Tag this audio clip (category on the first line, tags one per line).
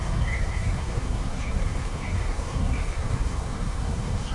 Soundscapes > Nature
alice-holt-forest
meadow
field-recording
nature
raspberry-pi
natural-soundscape
soundscape
phenological-recording